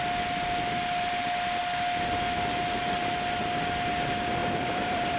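MRCE Dispolok ES 64 F4 (Siemens Class 189) electric locomotive passing slowly, a steady high whine held at one pitch over the rumble of its wheels on the rails.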